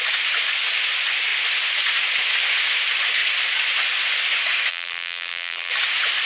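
Steady rainfall: an even hiss of rain with scattered sharper drop ticks.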